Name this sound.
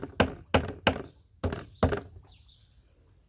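chopping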